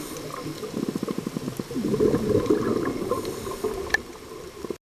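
Underwater: a scuba diver's exhaled bubbles burbling and gurgling from the regulator, swelling louder about two seconds in, with one sharp click a little after four seconds. The sound cuts off suddenly near the end.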